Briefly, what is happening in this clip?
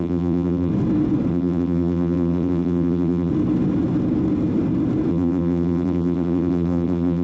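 Steady cabin drone of a Boeing 767-300 in flight: jet engine and airflow noise heard from a window seat over the wing. It is a loud, even rumble with a faint hum running through it.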